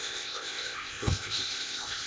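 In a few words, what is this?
water tap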